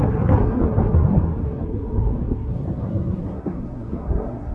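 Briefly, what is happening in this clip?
Thunder during a thunderstorm.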